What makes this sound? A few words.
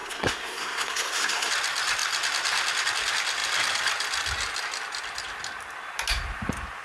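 sewing machine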